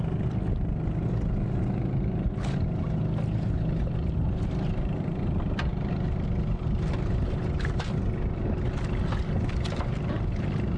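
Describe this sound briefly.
Engine of a motorised outrigger fishing boat running at steady speed, a loud, even, low drone, with a few light clicks now and then.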